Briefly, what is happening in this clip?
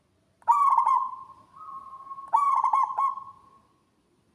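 Zebra dove (perkutut) cooing.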